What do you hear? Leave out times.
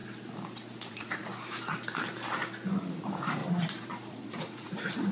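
Two small dogs play-fighting on a hardwood floor: soft dog whimpers and low grumbling noises, with claws and paws scuffing and clicking on the wood.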